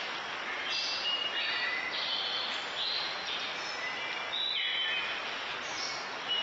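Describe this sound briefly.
Several songbirds singing, many short chirping notes one after another over a steady background hiss.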